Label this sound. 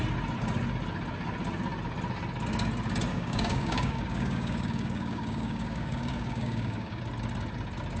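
vehicle engine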